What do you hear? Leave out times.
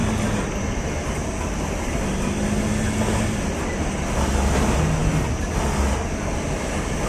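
Steady mechanical din of a garment factory floor of industrial sewing machines running, with a steady high whine throughout and a lower machine hum that comes and goes a few times.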